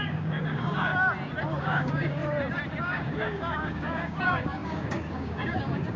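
Distant voices calling out and chattering around a soccer pitch, faint and overlapping. A faint steady low hum runs under the first half.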